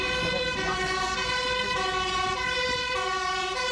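Fire engine's two-tone siren, stepping between a high and a low note about every half second as the truck approaches at speed, cutting off at the very end.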